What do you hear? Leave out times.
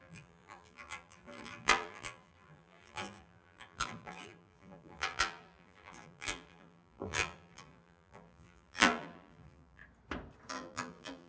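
Steel C-clamp being fitted and screwed tight against an aluminum truck skid in a pickup bed: irregular metallic clinks, taps and knocks, with a few louder clanks that ring briefly.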